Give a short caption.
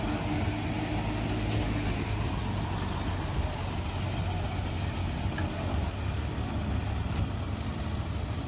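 Heavy goods truck's diesel engine running at low speed while the truck manoeuvres slowly, its pitch rising and falling a little with the throttle.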